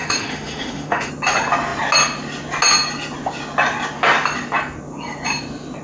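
Metal fork stirring a thick herb-and-olive-oil rub in a glass bowl, scraping and clinking against the glass in irregular strokes, the loudest clink about two and a half seconds in.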